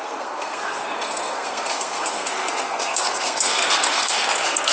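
A dog running through dry fallen leaves, its paws crunching and rustling, the footfalls getting louder in the second half as it comes closer.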